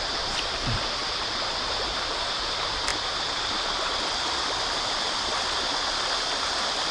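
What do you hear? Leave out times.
River water running steadily over shallow riffles.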